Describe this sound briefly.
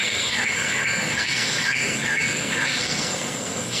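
Tropical insect chorus: a steady high-pitched trill.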